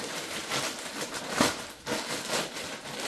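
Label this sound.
plastic bag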